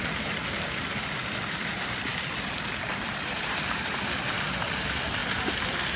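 Fountain jets splashing down into a stone basin: a steady rushing hiss with a low rumble underneath.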